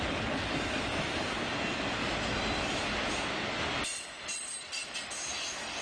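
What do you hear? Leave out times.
Freight train cars rolling past close by: a steady rumble and clatter of steel wheels on rail, with faint high wheel squeals.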